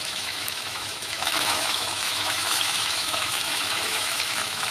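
Small tangra fish shallow-frying in mustard oil in a wok, a steady sizzle, with a couple of light taps of a wooden spatula about one and a half seconds in.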